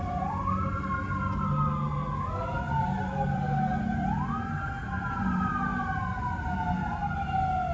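Fire truck sirens wailing, each wail rising quickly and falling slowly, several overlapping. A car engine and road hum run underneath.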